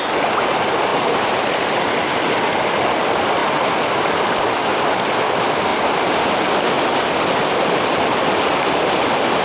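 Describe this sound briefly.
Mountain stream water rushing steadily.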